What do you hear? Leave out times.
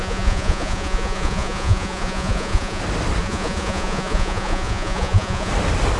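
Sea surf breaking and washing up a sand-and-shingle beach in a continuous hiss that swells and eases as each wave comes in. Wind buffets the microphone underneath as a steady low rumble.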